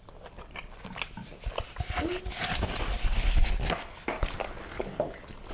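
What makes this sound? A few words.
paper towel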